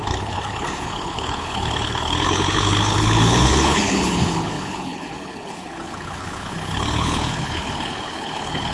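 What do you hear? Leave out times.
Kubota M6040SU tractor's four-cylinder diesel engine running under load as its front blade pushes sand.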